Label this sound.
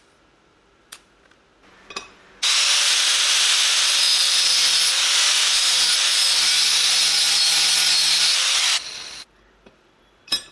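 power tool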